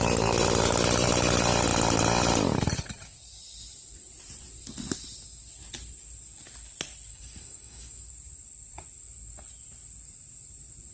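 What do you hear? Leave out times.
A chainsaw running hard as it cuts a tree trunk, its pitch rising and falling with the load.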